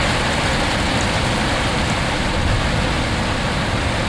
aubignan, rain and thunderstorm
After a hot summer week an evening thunderstorm with heavy rain. The sound of the clashing rain and thunder echoing in the valley. Recording 01 of two
topographic field recordings - international ambiences and scapes